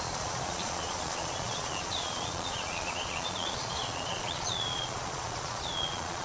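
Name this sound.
wind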